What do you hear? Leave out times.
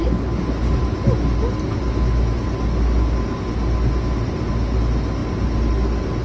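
JNR/JR West 105 series electric multiple unit running: a steady low rumble of wheels and running gear with a faint steady tone.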